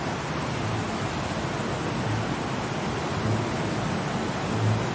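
Waterfall plunging into a pool: a steady, even rush of falling water that fades in quickly at the start.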